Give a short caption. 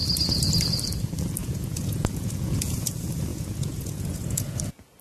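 Wood campfire crackling and popping over the low rush of the flames.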